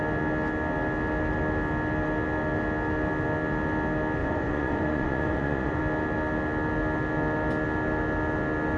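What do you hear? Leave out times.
Airbus A320 turbofan engine running during the climb after takeoff, heard from inside the cabin next to the wing: a steady hum with several steady whining tones over a noisy rush.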